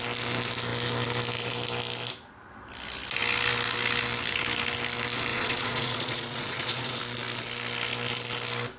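High-voltage electric arc buzzing steadily with a mains hum as it tracks through the cracks in a tablet's glass screen, burning it. The arc cuts out twice, for about a second around two and a half seconds in and briefly near the end, and each time it strikes again with a sharp snap.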